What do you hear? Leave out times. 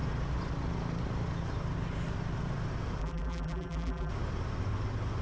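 Steady low rumble of a truck's diesel engine running at idle, with an even noise over it.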